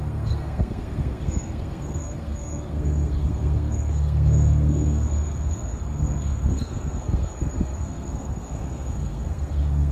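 Approaching electric regional passenger train: a low, steady rumble that swells about halfway through, with a thin high whine setting in about one and a half seconds in and holding steady.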